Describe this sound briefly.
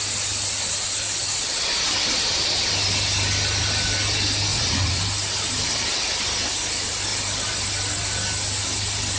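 An automatic screw-and-parts assembly machine running, with vibratory bowl feeders and pneumatic actuators.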